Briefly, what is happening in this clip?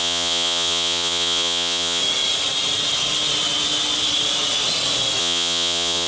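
Cheerson CX-33S tricopter's motors and propellers running as it hovers: a steady high-pitched whine over a lower hum, the pitch wavering slightly.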